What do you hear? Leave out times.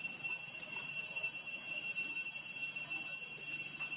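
Insects droning outdoors in one steady, high-pitched, unbroken tone, with faint rustling beneath.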